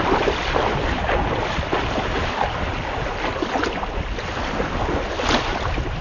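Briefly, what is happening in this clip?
Small waves lapping onto a sandy river beach, with wind buffeting the microphone and the splashing of people wading into the water.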